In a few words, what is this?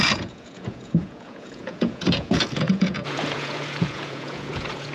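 trolling motor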